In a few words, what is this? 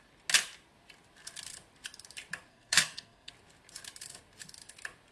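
camera shutter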